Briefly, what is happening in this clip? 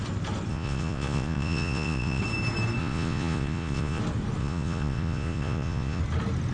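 Road traffic: motorcycle and small-vehicle engines running and passing.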